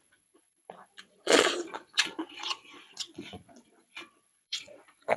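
Close-miked eating sounds of rice and boiled cabbage eaten by hand: wet smacks and chewing in short bursts, with one loud slurp about one and a half seconds in.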